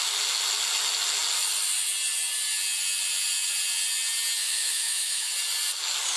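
Ryobi angle grinder with a metal cut-off wheel cutting through a steel flex-shaft cable. The grinder starts abruptly and runs loud and even; from about one and a half seconds in, the wheel grinding into the wire adds a harsher, higher hiss. It then shuts off and spins down to a stop near the end.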